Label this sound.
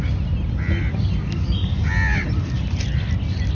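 bird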